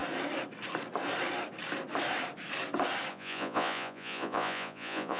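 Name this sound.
sanding block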